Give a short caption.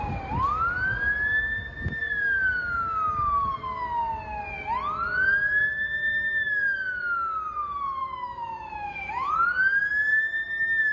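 Fire engine siren wailing. On each cycle the pitch climbs quickly to a high note.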